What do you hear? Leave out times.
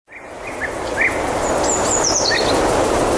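Steady outdoor background noise with scattered short bird chirps.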